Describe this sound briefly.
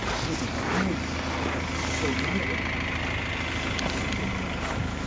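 GAZelle van's Cummins diesel engine idling steadily, with scattered clicks and knocks over it.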